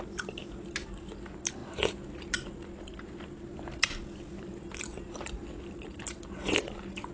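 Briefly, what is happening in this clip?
Close-miked eating: a person chewing and biting food with crunchy bites, making irregular sharp clicks, over a steady low hum.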